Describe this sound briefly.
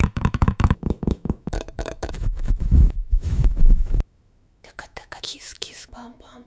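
Close-microphone ASMR trigger sounds.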